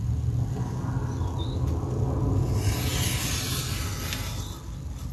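Soft scratchy hiss of a tool and hand moving over card paper along a ruler, lasting about two seconds in the middle, followed by a few light taps near the end.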